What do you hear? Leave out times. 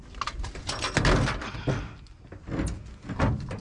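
Knocks, scraping and clatter of a heavy scrap item being pushed and loaded into a vehicle.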